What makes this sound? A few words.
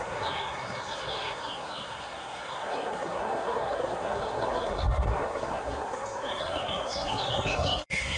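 birds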